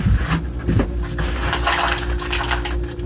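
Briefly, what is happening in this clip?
Scattered light clicks and crunches of a raccoon and a baby striped skunk eating peanuts off a wooden deck, irregular and unhurried.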